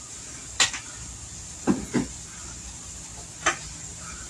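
A few small knocks and clicks of hands handling food at a kitchen table while stuffing cooked manicotti shells: one about a second in, a quick pair at about two seconds, and one near four seconds, over a steady low hiss.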